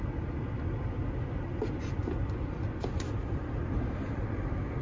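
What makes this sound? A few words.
car interior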